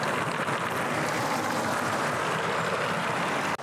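Road traffic noise: a car passing close by with steady, loud tyre noise on the road surface. The noise cuts off abruptly near the end.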